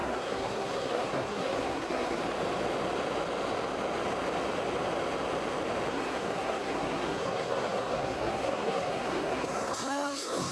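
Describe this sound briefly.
Handheld gas torch hissing steadily as its flame heats sheet steel.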